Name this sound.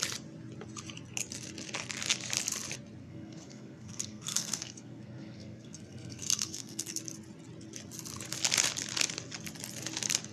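food wrapper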